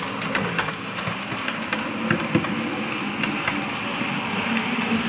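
Model diesel railcar running along the layout's track toward the station: a steady motor-and-wheel running noise with scattered light clicks as the wheels cross rail joints.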